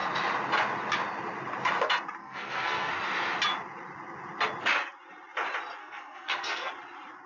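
A motor vehicle engine runs steadily beneath a scatter of sharp metal clanks and knocks from work around a PCC streetcar's wheel truck. The engine noise falls away a little past halfway, leaving fainter knocks.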